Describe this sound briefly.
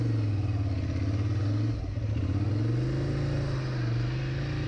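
Ducati Monster's V-twin engine idling steadily.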